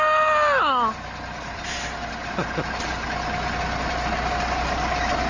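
A man's voice holds one drawn-out note that slides down and stops about half a second in. Then a concrete mixer truck runs steadily, a low diesel rumble with a steady whine over it.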